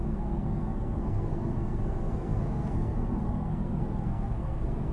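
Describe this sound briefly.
Steady engine, tyre and road noise heard inside the cab of a 2020 Chevrolet Silverado 1500 pickup cruising on the highway. It is a continuous low hum.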